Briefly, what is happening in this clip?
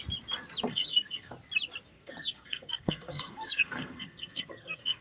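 Young chickens peeping with rapid, short high chirps all the way through, broken by a few louder knocks.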